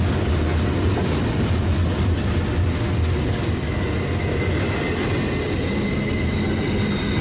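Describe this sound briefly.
Freight train of intermodal cars rolling past steadily on the rails.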